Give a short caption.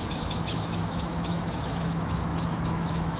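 Small birds chirping in the trees in quick, continuous runs, broken by short pauses.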